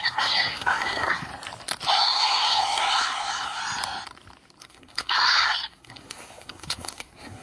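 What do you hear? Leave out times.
A person making raspy, hissing growls in imitation of a raptor, in four bursts.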